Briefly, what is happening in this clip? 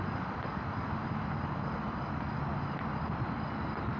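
Distant small fireworks going off as a handful of faint, scattered pops over a steady hum of distant highway traffic.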